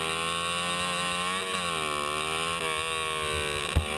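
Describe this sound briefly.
Racing kart's engine running hard at close range, its pitch rising and falling again and again as the driver lifts off and gets back on the throttle through the corners.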